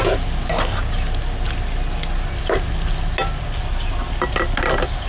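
Stir-frying in a stone-coated wok: a nylon spatula scraping and knocking against the pan several times as the seafood and vegetables are turned, over a low sizzle.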